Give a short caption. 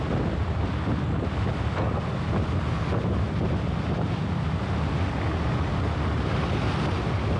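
Wind rushing over the microphone of a moving motorbike at riding speed: a steady low rumble.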